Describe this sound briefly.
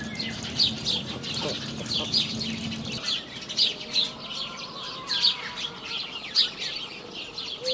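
Ducks and other birds calling.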